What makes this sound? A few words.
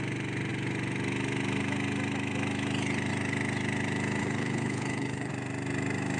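boat engine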